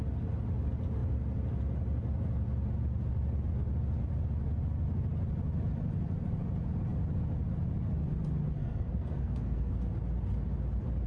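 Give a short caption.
Scania R580 truck's V8 diesel engine and road noise heard inside the cab at steady motorway cruising speed: an even, unbroken low drone.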